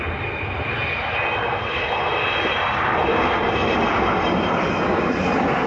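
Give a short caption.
Avro Vulcan's four Rolls-Royce Olympus turbojets as the delta-wing bomber flies toward the crowd on approach with gear down.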